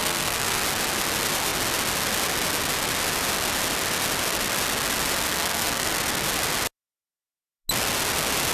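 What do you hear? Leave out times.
Steady static hiss from an RTL-SDR receiver's FM-demodulated audio, tuned on the FM broadcast band, with no station sound coming through.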